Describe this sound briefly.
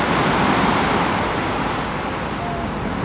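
Sea water rushing past the bow of a coastal passenger ship under way.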